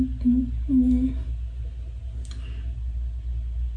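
A woman humming a few short held notes to herself, closed-mouthed, over the first second and a half, then a single small click a little past halfway, over a steady low background hum.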